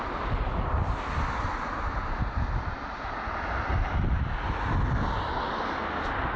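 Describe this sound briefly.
A freight train of loaded ballast wagons rolling past, a steady rumble.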